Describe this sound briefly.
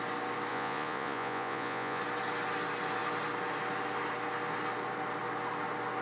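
Microwave oven running while heating a banana: a steady hum and whir.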